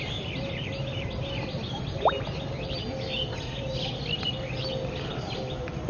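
Several birds chirping and twittering over a steady low hum, with a low note pulsing about twice a second, and a single sharp click about two seconds in.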